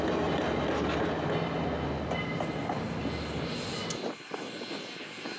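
Passenger train cars rolling past on the track, wheels clicking over the rail joints over a low steady hum. The rolling sound cuts off abruptly about four seconds in, leaving quieter sound with a few faint clicks.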